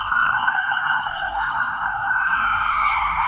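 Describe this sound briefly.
Sirens of fire apparatus, a fire engine and an ambulance, running on an emergency call: several wails overlapping in rising and falling sweeps.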